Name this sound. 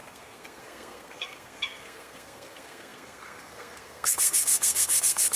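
rattle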